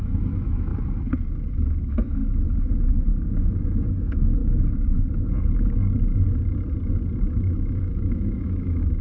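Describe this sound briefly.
Wind rumbling on a bike-mounted action camera's microphone while cycling along a city street, mixed with tyre and road noise.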